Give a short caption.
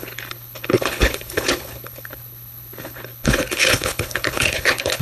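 Plastic clamshell VHS case and cassette being handled.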